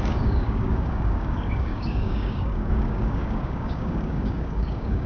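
Steady low rumble of a moving bicycle's ride noise, wind and tyres on the path, with road traffic mixed in.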